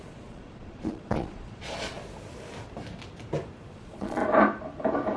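Handling sounds: a few light knocks and a brief rustle, then a louder clatter of objects being picked up and put down about four and a half seconds in.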